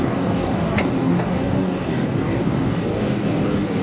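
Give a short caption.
Steady low engine-like hum of vehicles on the street.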